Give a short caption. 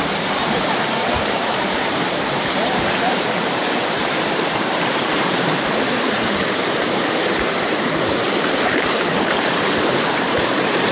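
Shallow mountain stream rushing over rocks, a steady wash of water.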